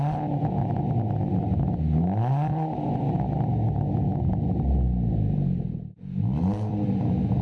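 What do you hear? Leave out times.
Hyundai Reina's four-cylinder petrol engine revved repeatedly through an HKS black titanium can muffler.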